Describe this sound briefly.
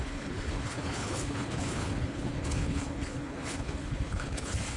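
An engine idling steadily with a low, even hum, with scattered light scrapes and clicks from a skinning knife working a cattle hide off the carcass.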